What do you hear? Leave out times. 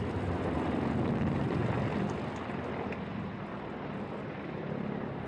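Several military attack helicopters flying overhead.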